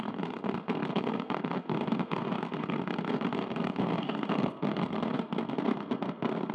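Fireworks crackling: a dense, rapid, continuous rattle of many small sharp pops.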